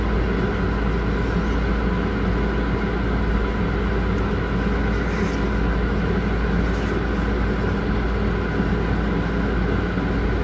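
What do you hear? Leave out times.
Steady mechanical hum and hiss, with a few faint clicks.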